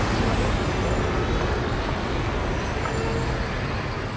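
Street traffic: a van drives past close by, its engine and tyre noise slowly fading as it moves away, over the steady hum of city traffic.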